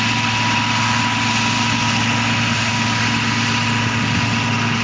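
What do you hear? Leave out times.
A John Deere tractor engine running steadily under load while it drives a Spectrum 310-DF electrostatic sprayer through its PTO. The sprayer's fans blow as they spray, and a steady high tone runs through the whole sound.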